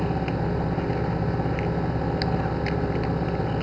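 A chicken eggshell being pried apart by hand, giving a few faint clicks over a steady low hum.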